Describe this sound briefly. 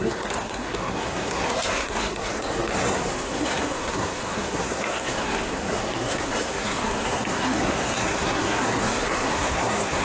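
Wind and sea noise aboard a small sailboat under way: a steady rush of wind on the microphone and water along the hull, with scattered small ticks and slaps throughout.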